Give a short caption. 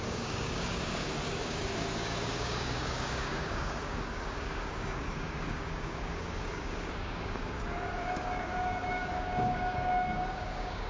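Motor vehicle engines running and passing.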